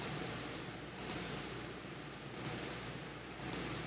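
Computer mouse button clicked four times, about a second apart, each a quick press-and-release pair of ticks, as shapes are filled one by one with a paint-bucket tool.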